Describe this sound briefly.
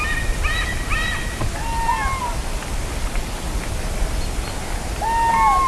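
Common cranes calling in the distance.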